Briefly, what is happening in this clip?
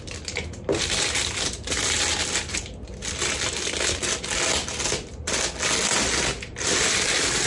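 Clear plastic bag crinkling and rustling as it is handled and pulled open, with a few sharper, louder crackles along the way.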